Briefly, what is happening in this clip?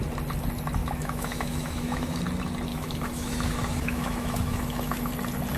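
Chicken pieces deep-frying in a pot of hot oil.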